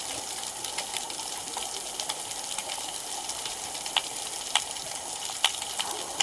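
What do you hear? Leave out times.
Underwater ambience picked up by a camera in its housing.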